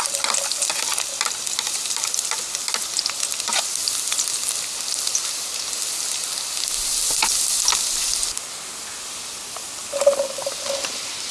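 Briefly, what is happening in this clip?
Vegetables sizzling in a frying pan.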